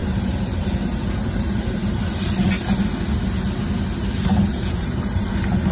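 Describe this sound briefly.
A pot of water at a rolling boil, a steady bubbling hiss.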